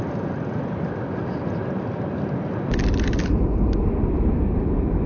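Wind buffeting the microphone over open water, becoming a much heavier low rumble about three seconds in. Just then there is a half-second run of rapid clicking from a fishing reel.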